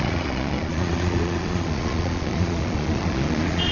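Steady roadside traffic noise: the low rumble of vehicle engines and tyres on a busy road. A brief high-pitched tone sounds near the end.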